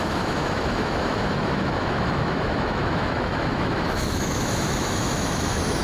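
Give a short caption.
Bixler 2 RC plane in flight, heard from its onboard camera: a loud, steady rush of wind and propeller noise from its brushless motor and 9x6 propeller.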